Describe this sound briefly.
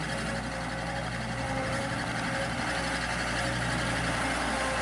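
Case 1845 skid steer's diesel engine running steadily while the loader drives around.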